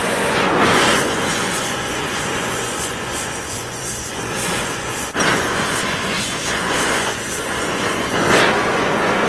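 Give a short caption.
Oxy-fuel torch flame hissing steadily and loudly as it heats a rusted cast-iron turbine housing flange to free a seized bolt.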